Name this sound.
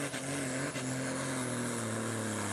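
tractor engine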